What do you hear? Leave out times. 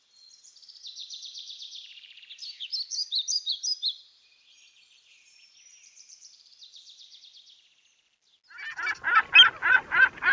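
A flock of birds calling.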